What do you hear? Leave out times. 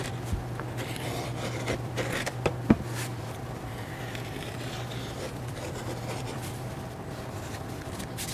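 Scissors cutting a vinyl decal sheet on its paper backing, with faint snips and paper rustling over a steady low hum.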